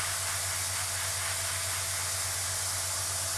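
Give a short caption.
Airbrush spraying paint.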